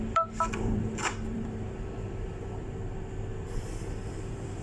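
A few sharp clicks and taps in quick succession within the first second and a half, as fruit and hard plastic packaging are handled, over a steady low hum.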